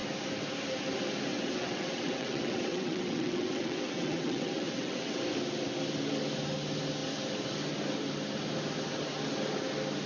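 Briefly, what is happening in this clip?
BRS 320 automatic carpet washing machine running: its brush motors and gearboxes hum steadily, with a few steady tones, while the rotating brushes scrub the wet, foamy carpet.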